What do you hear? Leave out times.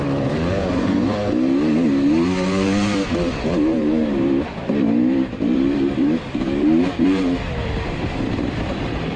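Enduro dirt bike engine, heard from the bike being ridden, its revs rising and falling constantly as the throttle is worked along a forest trail, with occasional knocks from the bike over the ground.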